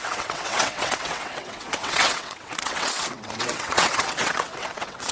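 Paper pages being leafed through, a run of irregular rustles and crinkles as a Bible passage is looked up.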